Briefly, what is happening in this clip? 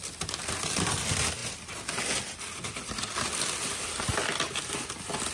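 Plastic stretch wrap and bubble wrap being cut with a utility knife and pulled away by hand, crinkling and crackling with many irregular sharp snaps.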